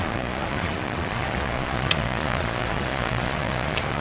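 Steady wind noise on the microphone, with a single short click about two seconds in.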